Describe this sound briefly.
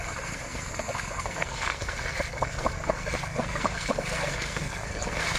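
Muddy water sloshing with many small splashes as a pair of oxen tramp through a flooded field and drag a levelling board behind them.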